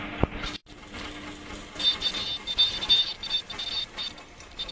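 Earloop face-mask making machine running with a steady hum and a single click, then a series of short, irregular high-pitched squealing chirps between about two and four seconds in.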